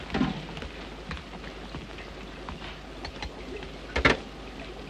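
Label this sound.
film soundtrack hiss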